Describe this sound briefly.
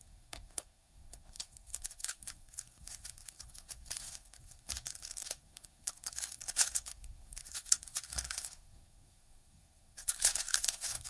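A 3x3 speedcube being turned fast.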